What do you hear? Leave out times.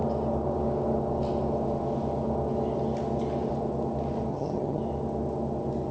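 Large gong sounding in a dense, sustained wash of many overlapping tones that holds steady without dying away.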